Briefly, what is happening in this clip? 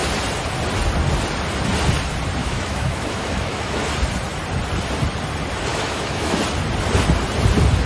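Wind buffeting the microphone over the rush of open-sea waves around a sailing yacht under way: a steady hiss with gusty low rumble and a few louder swells of wash.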